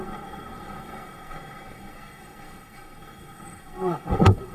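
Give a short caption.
Slow motorcycle ride through city traffic.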